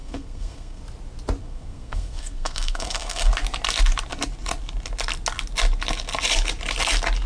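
Wrapper of a 2016 Panini Elite Extra Edition card pack being torn open and crinkled as it is peeled off the cards: a run of sharp crackles and rustles starting about two seconds in.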